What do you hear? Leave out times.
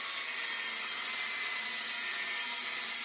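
Angle grinder with a cut-off disc cutting through a metal tube, a steady high whine with cutting noise.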